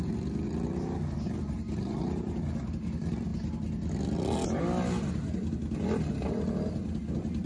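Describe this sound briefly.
Lifted four-wheeler (ATV) on tall mud tires, its engine revving up and down as the throttle is worked to hold a long wheelie through shallow water.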